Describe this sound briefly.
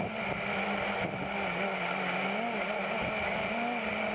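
Walkera QX350 quadcopter's electric motors and propellers whining steadily, heard close up from the drone's own camera, the pitch wavering slightly up and down as the throttle changes.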